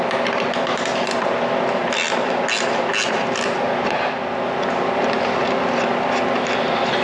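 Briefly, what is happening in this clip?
Irregular metallic clicks from a hand tool working the ditch light's mounting bolt loose, over a steady hum.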